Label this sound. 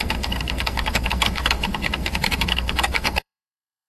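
computer keyboard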